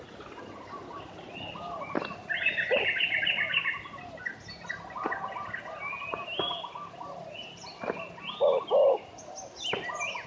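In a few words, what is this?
birds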